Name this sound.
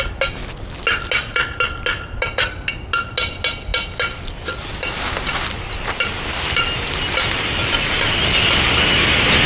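clinking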